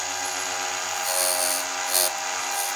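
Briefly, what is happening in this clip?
Electric chainsaw chain sharpener's grinding wheel running with a steady motor whine, broken by four groups of short, harsh grinding bursts as the wheel is lowered onto the chain's rakers (depth gauges) to grind them down below the cutters.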